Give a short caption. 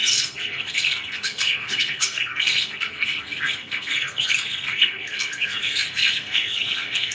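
Budgerigars chattering and chirping continuously, with sharp squawks scattered throughout.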